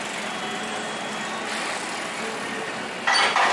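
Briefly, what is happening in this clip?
Street ambience: a steady hiss of traffic along a shopping street.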